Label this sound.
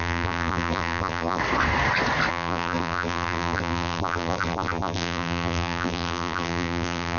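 duck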